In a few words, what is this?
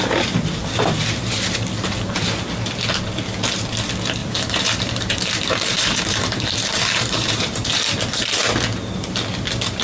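wrapper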